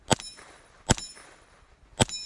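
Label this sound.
pistol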